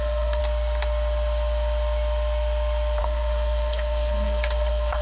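Steady electrical hum with a thin constant whine, and a few faint scattered clicks and taps; the sharpest click comes near the end.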